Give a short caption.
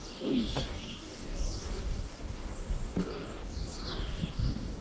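Several small birds chirping and calling over and over, over a steady low rumbling background noise.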